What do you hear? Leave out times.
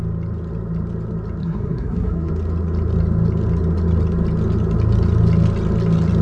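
Deep, steady rumbling drone of an ambient film soundtrack, made of low held tones that slowly grow louder.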